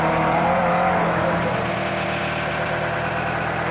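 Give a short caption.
Chevrolet Malibu SS race car's V8 engine at full throttle.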